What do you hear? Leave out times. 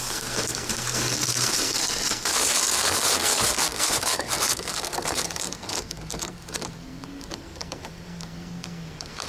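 Plastic crinkling and rustling from grocery bags and a shrink-wrapped case of bottled water being handled and set down.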